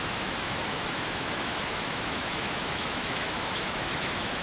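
Steady, loud rushing of a fast mountain river below a suspension bridge, an even roar with no breaks.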